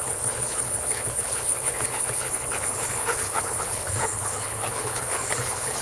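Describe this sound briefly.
Insects trilling, a steady high-pitched pulsing buzz.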